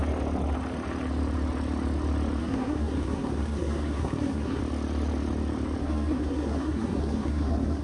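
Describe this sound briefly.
Quad bike engine running under way.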